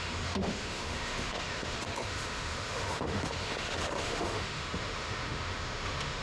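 Cardboard parts boxes being opened and handled, a plastic bag rustling and a new steering tie rod end knocking lightly as it is taken out, heard as a scatter of short clicks and rustles over a steady low hum.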